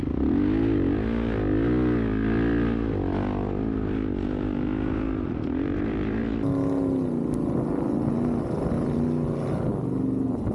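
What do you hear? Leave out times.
Dirt bike engine being ridden hard, revving up and dropping back over and over.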